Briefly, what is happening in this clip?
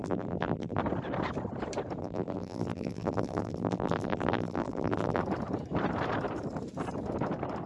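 Indistinct voices of people on a sailboat's deck over wind buffeting the microphone, with irregular flapping and knocking while the sail is hoisted.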